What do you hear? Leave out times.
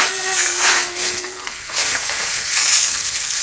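Plastic packaging rustling and crinkling as a waist twisting disc in its plastic bag is pulled from its cardboard box.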